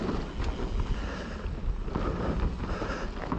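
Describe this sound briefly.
Mountain bike descending a dirt trail at speed: wind buffeting the microphone and a steady rumble of tyres on the ground, with frequent clicks and knocks as the bike rattles over bumps.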